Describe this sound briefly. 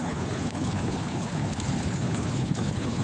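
Strong thunderstorm wind buffeting the microphone: a steady, dense low rumble of wind noise.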